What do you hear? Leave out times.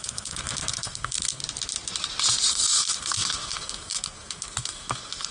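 Small twigs crackling and popping as they burn in an open-doored metal wood stove.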